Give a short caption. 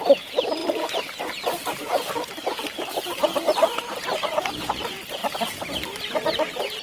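Chickens clucking, with the odd crow, over a steady, dense high chirping.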